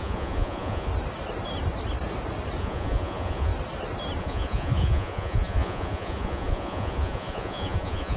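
Small birds chirping and twittering on and off through a steady hiss of wind, with wind gusts rumbling on the microphone, strongest about halfway through and near the end.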